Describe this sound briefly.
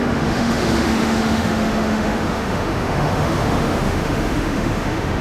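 Road traffic going by: a steady rumble of engines and tyres that swells and fades as several vehicles pass one after another.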